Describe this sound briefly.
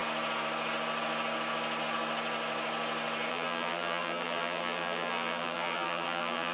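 Motor drive of an MDF rose engine lathe running steadily during a programmed guilloche cut, a constant whine and hum that does not change.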